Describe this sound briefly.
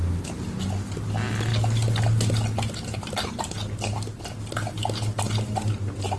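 Dog lapping water from a stainless steel saucepan: a long run of quick, irregular wet laps.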